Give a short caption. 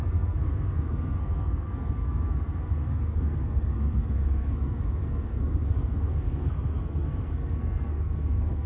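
Steady low road and tyre rumble with engine noise inside the cabin of a Mercedes-Benz car cruising on a motorway.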